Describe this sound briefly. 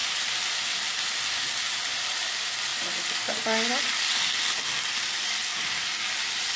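Chopped pumpkin, carrot, onion and sweet pepper sizzling as they fry in hot oil and butter in a pot, stirred with a spoon, with a few knocks and scrapes of the spoon against the pot.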